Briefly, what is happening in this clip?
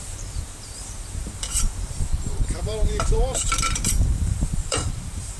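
A low rumble of wind on the microphone.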